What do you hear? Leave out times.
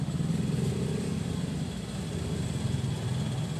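Motor vehicle engine noise that swells and fades in loudness several times.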